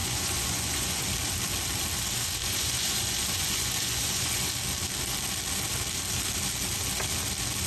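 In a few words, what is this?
frying pan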